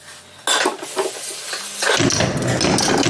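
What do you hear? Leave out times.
Wooden pieces of a Hape Quadrilla marble run clacking now and then as they are handled and fitted together.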